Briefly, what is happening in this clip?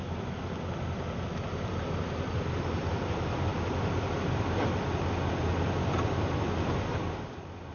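Car driving: steady road and engine noise with a low rumble that swells gradually.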